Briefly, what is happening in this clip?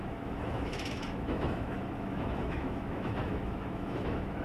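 Wakasa Railway diesel railcar running along the line, heard from inside the car: a steady engine drone with irregular clicks of the wheels over rail joints.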